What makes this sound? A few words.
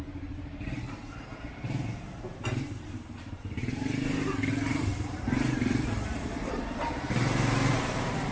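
traffic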